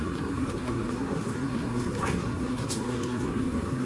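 Spoon stirring a soupy mix of stuffing, chicken and chicken broth in a plastic bowl: wet squelching and sloshing, with a couple of light clicks in the middle and a faint steady hum underneath.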